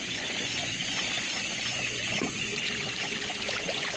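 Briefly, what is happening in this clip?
Outdoor ambience of insects chirping in a steady, fast-pulsing chorus, with water trickling and lapping around a small boat.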